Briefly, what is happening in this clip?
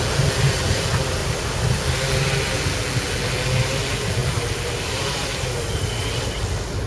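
Yuneec Typhoon Q500 4K quadcopter's electric motors and propellers humming steadily as it hovers and comes down to land.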